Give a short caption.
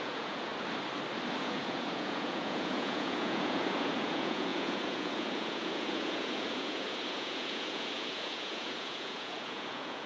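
Sea surf breaking and washing over rocks.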